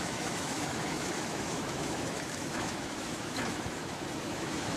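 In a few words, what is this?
wind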